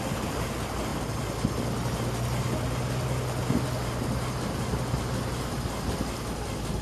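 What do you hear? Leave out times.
A 4WD's engine running at a steady low drone while the vehicle drives through a shallow river, with water splashing and washing around the wheels and a few small knocks.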